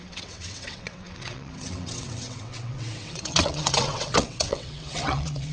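A dog's claws clicking and tapping on stone floor tiles as it paws at and steps around a raw salmon head, the taps loudest and densest about three to four seconds in.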